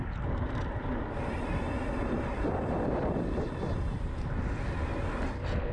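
Wind rushing over the microphone and tyre rumble on a dirt road as a mountain bike is ridden, a steady loud rush with a few light rattling clicks near the end.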